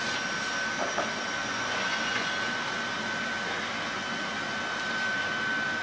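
A 24 V fuel-burning parking heater running, its blower giving a steady rushing with a high whine held throughout.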